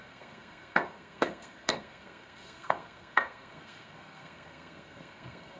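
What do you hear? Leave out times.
About a dozen sharp knocks or clinks with a short ringing tail, coming at uneven intervals in loose clusters over a low steady background hiss.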